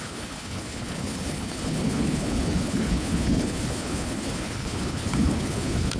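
Rolling thunder rumbling low over steady rain. The rumble builds about one and a half seconds in and swells twice before easing, and a couple of sharp ticks come near the end.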